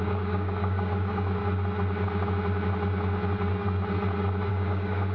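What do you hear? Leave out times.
DJI Phantom quadcopter's motors and propellers humming steadily, as picked up by the camera mounted on the drone itself.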